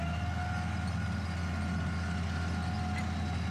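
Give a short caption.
Case IH Steiger 9330 four-wheel-drive tractor's diesel engine running while it pulls a triple hay merger.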